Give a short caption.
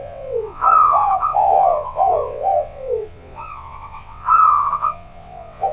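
Spotted doves, zebra doves and Barbary doves cooing together in overlapping calls. A steady run of lower, arched coos carries on throughout.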